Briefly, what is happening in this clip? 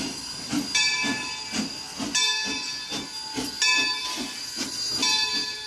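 Baldwin 0-6-0 steam switcher #26 moving slowly.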